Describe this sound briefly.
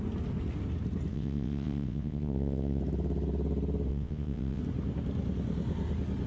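Vespa GTS scooter's single-cylinder engine pulling away.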